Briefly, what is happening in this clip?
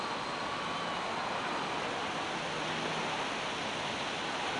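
Steady outdoor background hiss with no clear events, and a few faint short tones in it.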